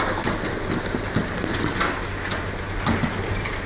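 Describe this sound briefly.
MT-200 automatic round-bottle labeling machine running: a steady low mechanical hum with irregular clicks and knocks of small bottles clattering.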